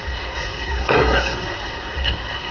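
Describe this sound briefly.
Rear drum brake shoes and spring hardware clinking against the steel backing plate as they are worked loose by hand.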